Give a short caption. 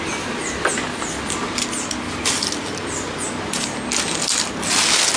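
Plastic mixer knobs clicking against each other as they are dropped into a plastic bag.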